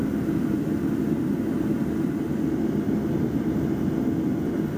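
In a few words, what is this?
space heater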